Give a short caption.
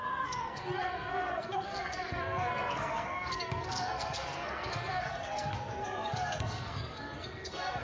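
A basketball being dribbled on a hardwood court in a large arena.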